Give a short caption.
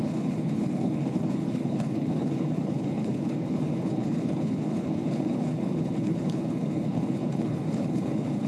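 Steady cabin noise inside a Boeing 777-300ER in flight: the deep, even drone of its GE90-115B engines and airflow past the fuselage, heard from a window seat by the wing. It holds one level and pitch throughout.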